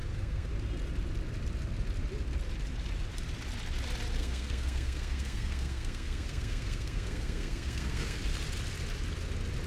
Gáldar, Gran Canaria, San Sebastian Square